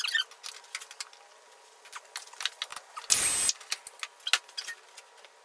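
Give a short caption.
Hand-tool work on the bolts holding a mower-deck blade spindle: scattered metallic clicks, clinks and short rattling runs of clicks.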